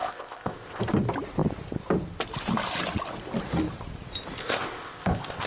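Sea water splashing and sloshing at the side of a small boat as a hooked fish thrashes at the surface, with several scattered sharp knocks.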